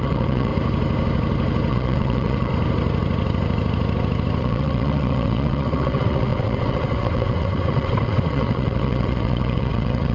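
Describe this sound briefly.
Custom Harley-Davidson motorcycle's V-twin engine running steadily while riding, heard from a camera mounted on the bike.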